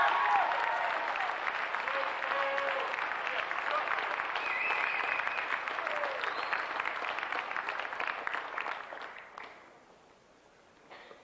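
Audience applauding, a dense steady clapping that dies away about nine seconds in.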